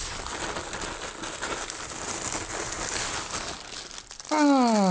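Plastic mailer bag crinkling and rustling as hands rummage inside it and pull out a small packaged toy. About four seconds in, a loud voice-like tone slides steadily down in pitch.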